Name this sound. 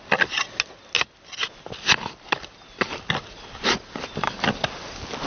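digging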